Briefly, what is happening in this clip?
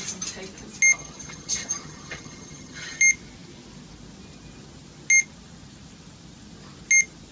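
CADD-Legacy Duodopa infusion pump beeping.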